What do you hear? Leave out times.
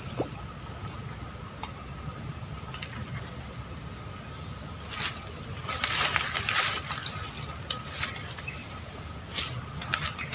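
Insects keeping up a steady, high-pitched chorus, with a fainter lower tone underneath and a few faint clicks.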